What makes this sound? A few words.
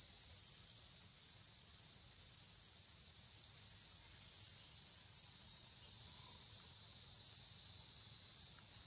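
insects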